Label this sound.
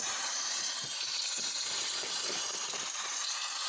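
hiss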